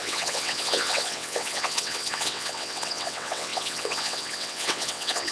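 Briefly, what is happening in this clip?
Water trickling and running, with scattered small clicks and splashes.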